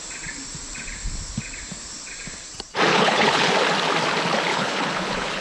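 Insects chirping in a regular pulse about twice a second over a steady high buzz; about two and a half seconds in, this gives way suddenly to the loud, even rush of a flowing river.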